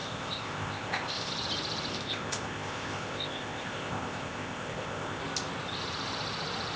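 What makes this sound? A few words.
bird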